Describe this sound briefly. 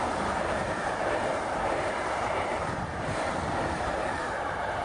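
Fast freight train of container wagons passing close by, the wheels running over the rails.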